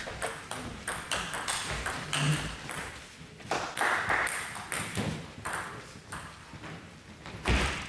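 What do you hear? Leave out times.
Table tennis ball clicking back and forth off bats and table in rallies.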